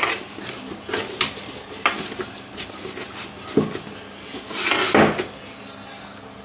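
Hands kneading a soft ball of dough on a wooden work surface: scattered soft knocks and pats as the dough is pressed, folded and set down, the loudest thump about two-thirds of the way through.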